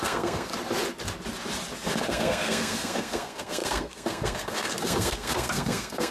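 Cardboard being handled: a smaller cardboard box scraping and rubbing against the inside of a large shipping box as it is lifted out, with flaps rustling and several knocks, one heavier about three and a half seconds in.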